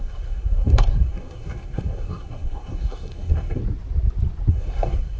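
Wind buffeting the microphone and water slapping against the hull of a small boat at sea, an uneven low rumble, with one sharp knock about a second in.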